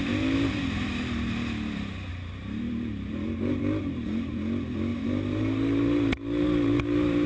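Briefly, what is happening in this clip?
Can-Am quad's engine, heard close up from on board.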